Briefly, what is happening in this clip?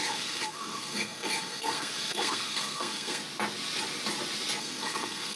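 Metal spatula scraping and tapping against an aluminium kadhai while stirring crumbled curd roasting on a gas stove.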